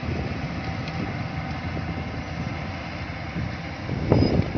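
Yanmar AW82V combine harvester running at a distance as it cuts rice, under wind buffeting the microphone, which gusts louder near the end.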